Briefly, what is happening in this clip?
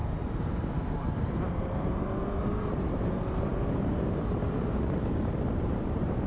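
Suzuki GSX-S1000GT's inline-four engine revving up and pulling through the gears at riding speed, several rising sweeps in pitch, heard from inside a motorcycle helmet. Heavy wind noise rumbles underneath, picked up by a cheek-pad microphone that points downwards.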